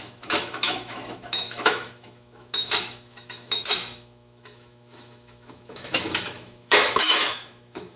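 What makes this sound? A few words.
hand tools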